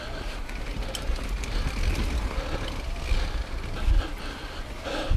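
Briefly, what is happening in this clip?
Mountain bike rolling down rough dirt singletrack: a steady rumble and rattle of tyres and bike over loose ground.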